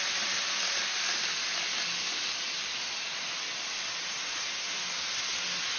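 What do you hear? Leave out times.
TOMIX N-gauge E259 series Narita Express model train running on its track, a steady hissing rattle of wheels and motor.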